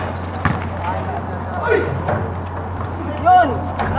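A basketball bouncing on a hard court a few times as a player dribbles, amid players' voices, with a short loud shout near the end.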